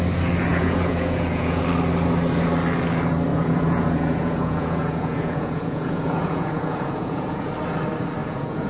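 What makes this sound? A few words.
insects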